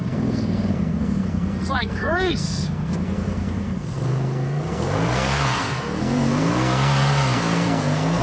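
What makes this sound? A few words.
UTV engine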